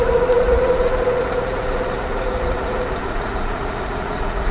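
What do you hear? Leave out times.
John Deere 8760's 10.1-litre six-cylinder turbo diesel running steadily.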